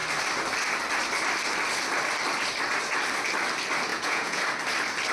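Group applause: many people clapping their hands steadily and densely throughout.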